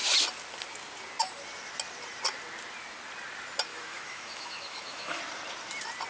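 Sharp metal clicks, about five of them spread over a few seconds and the loudest about one and a half seconds in, as the fold-out pot-support arms of an old camping gas stove are swung out and snapped into place, with a short rustle of handling near the start.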